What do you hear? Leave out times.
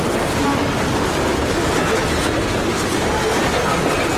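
Covered hopper cars of a Norfolk Southern freight train rolling past: a steady rumble of steel wheels on the rails, with clickety-clack as the wheels pass over the track.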